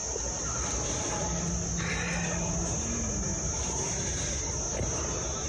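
Insects buzzing steadily as one continuous high-pitched drone, with a single faint click about four and a half seconds in.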